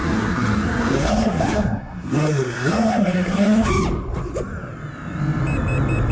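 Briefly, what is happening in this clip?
FPV quadcopter's electric motors and propellers, heard through its onboard camera.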